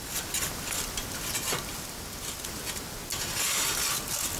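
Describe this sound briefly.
Metal spatula clicking and scraping against a campfire grill grate as cooked pike is lifted off, over the faint sizzle of the fire. A few light clicks come first.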